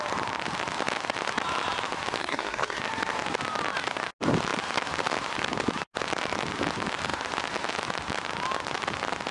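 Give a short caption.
Wind buffeting the camera microphone, a steady rough crackle, with faint shouts from players and spectators in the distance.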